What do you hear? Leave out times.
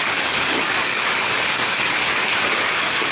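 Heavy rain falling: a steady, even hiss with no breaks.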